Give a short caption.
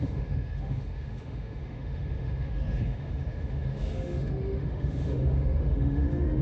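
Car driving along a city street: a steady low rumble of engine and road noise, with the engine's pitch rising and falling as the car speeds up and slows.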